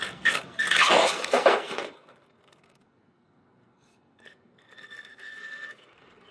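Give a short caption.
Traxxas Slash 4x4 RC monster truck driven by a Castle 1415 brushless motor, its motor giving a high whine in bursts of throttle as it pulls away and fades into the distance.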